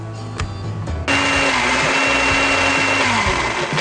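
Countertop blender switched on about a second in, its motor running at a steady high whine as it grinds sliced onion, ginger and garlic into a paste. Near the end the motor slows and its pitch falls, then it is switched back on and spins up again.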